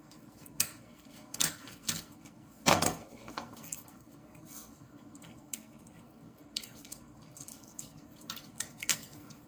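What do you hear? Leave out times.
Knife working on a raw fish while it is cleaned: irregular scrapes, cuts and taps on a cutting board.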